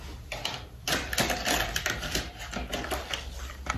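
Light, irregular clicking and crackling of a clear plastic clamshell container of muffins being handled, starting about a second in.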